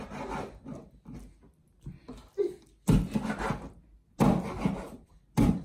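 Heavy knife chopping raw chicken on a wooden cutting board: a chop at the start, a few lighter knocks, then three hard chops about a second and a quarter apart in the second half.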